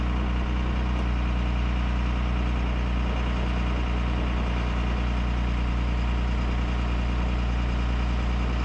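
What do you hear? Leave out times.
Dodge Ram pickup's engine running steadily at an even pitch, heard from inside the cab while driving on sand.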